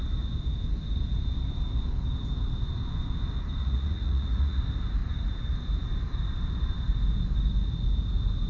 Soundscapes > Urban
Nighttime In Suburbs
Suburban area at nighttime with some cars and trains passing by in the distance.